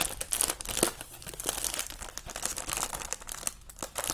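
Clear plastic shrink-wrap being torn and peeled off a Blu-ray case, crinkling and crackling irregularly throughout.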